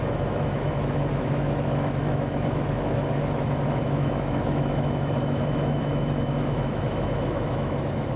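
Royal Navy AgustaWestland Merlin helicopter hovering low and close: loud, steady low rotor noise with a thin high turbine whine.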